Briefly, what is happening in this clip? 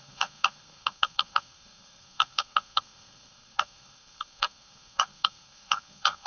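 About two dozen sharp, light clicks at irregular intervals, often in quick runs of three or four, over near silence.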